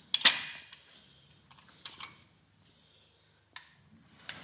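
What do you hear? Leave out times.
Metal parts clinking and knocking as they are handled, with several sharp metallic knocks.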